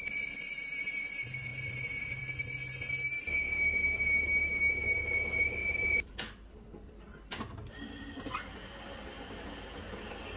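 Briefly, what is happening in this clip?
Metal lathe cutting the bore of a steel pillow block housing.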